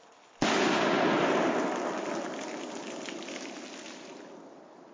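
A big firecracker explodes in pond water with one sudden, very loud bang about half a second in. A long rushing noise follows and fades away over about four seconds.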